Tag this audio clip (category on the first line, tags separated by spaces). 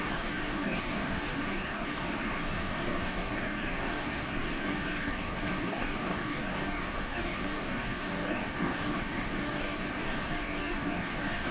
Sound effects > Other mechanisms, engines, machines
2025 81000 air-vent Albi Early Early-morning exhaust France hand-held handheld humm Mono morning Occitanie Outdoor Rode Single-mic-mono Tarn Tascam vent Wind-cover WS8